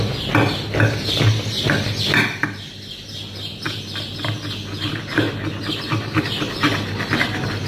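A knife sawing through a crisp fried brik-pastry bourek, the thin fried pastry sheet crackling and crunching in quick sharp snaps for about three seconds, then with fainter scattered crackles.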